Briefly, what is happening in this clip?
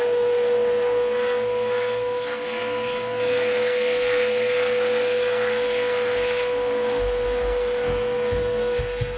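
Vacuum cleaner running steadily as its hose nozzle sucks over pool table felt: a steady motor whine with a rush of air.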